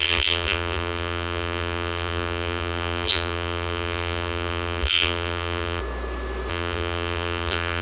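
A few sharp clicks from hands working the probes and controls of a bench power supply, the loudest single click about five seconds in, over a steady low mains hum. A short high beep with a click comes about three seconds in.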